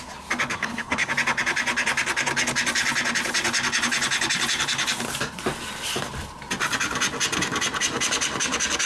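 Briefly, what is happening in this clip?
Scratch-off lottery ticket being scratched, its coating rasped away in quick repeated strokes. The scratching comes in spells.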